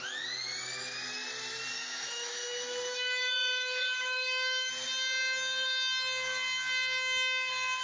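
Dongcheng DM5026 trimmer (compact router) switched on: its motor spins up with a rising whine about a third of half a second in and settles into a steady high-pitched whine. From about two and a half seconds in it grows louder as the bit trims the edge of a laminated board.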